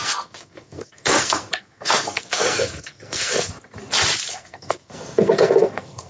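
Water splashing onto a soaped rug in several separate splashes on a wet floor, with a short run of wet squelching near the end.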